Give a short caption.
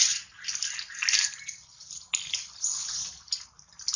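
Dry fallen leaves rustling and crackling in quick irregular bursts as the monkeys move and forage in them.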